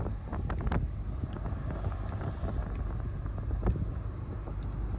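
Wind buffeting the microphone: a steady low rumble, with short sharp crackles now and then.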